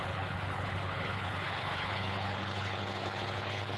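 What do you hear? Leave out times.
Scania R164L 480 truck's V8 diesel on straight pipes running at steady revs, a deep even note growing louder as the truck approaches.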